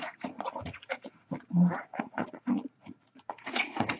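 Cardboard shipping case being opened by hand: a run of short, irregular scrapes, rustles and taps as the flaps are pulled back and the box is handled and turned.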